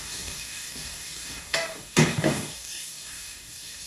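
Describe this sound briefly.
Cutlery on dishes.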